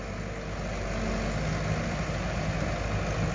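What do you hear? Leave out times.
Caterpillar E120B tracked excavator's diesel engine running steadily as it digs.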